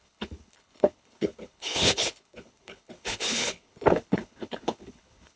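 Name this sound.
cordless drill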